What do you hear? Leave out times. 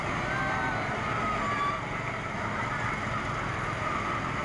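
Satellite spinning amusement ride running: a loud, steady mechanical rumble, with faint voices of riders and onlookers mixed in.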